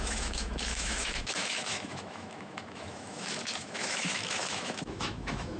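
Diamond-painting canvas and its paper release strips being handled and peeled back, giving short bursts of paper crinkling and rustling about half a second in and again a few seconds later.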